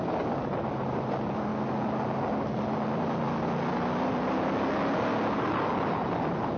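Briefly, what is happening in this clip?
Onboard sound of a Factory Five Racing roadster's V8 engine running hard at race speed, buried in heavy wind rush on the microphone of the open cockpit.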